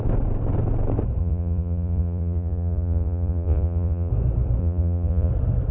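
Harley-Davidson V-twin motorcycle engine running steadily under way, a loud, even low rumble. A brighter rush of noise over it drops away about a second in.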